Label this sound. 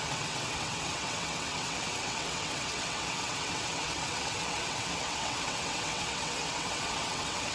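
sawmill saw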